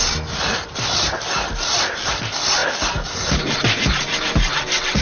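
Large Japanese-style pull saw cutting through a log by hand, a steady back-and-forth rasp of teeth in wood, its strokes coming quicker in the second half.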